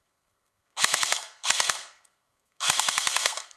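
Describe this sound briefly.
D-Boys KAC PDW electric airsoft rifle firing five short full-auto bursts of rapid shots, with brief pauses between them.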